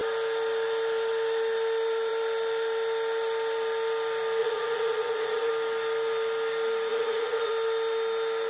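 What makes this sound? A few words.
milling spindle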